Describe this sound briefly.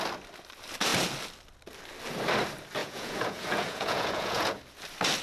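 Plastic bags of rocks rustling and crinkling as they are handled and dropped into a wheelbarrow, with stones clattering. There are about five sharper, louder bursts.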